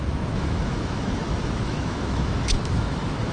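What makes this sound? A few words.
monkey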